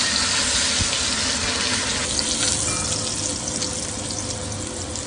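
Beef short ribs sizzling as they sear in hot oil and their own rendered fat in a Dutch oven while being turned with tongs. The sizzle is loudest at the start, eases off, and rises again briefly about two and a half seconds in.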